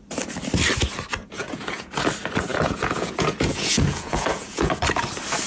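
Cardboard retail box being torn open by its pull tab and the lid unfolded: a scraping, tearing rustle of card with many small clicks and snaps, starting about a third of a second in and going on in fits.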